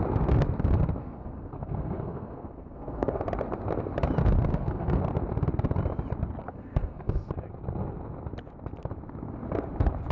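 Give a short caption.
Aerial fireworks finale: a rapid barrage of shell bursts, many overlapping booms and crackles with no pause between them.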